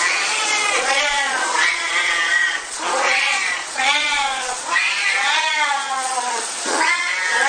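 Siamese cats yowling, one long drawn-out meow after another, about one a second: the frantic calling these cats keep up while their owner is in the shower.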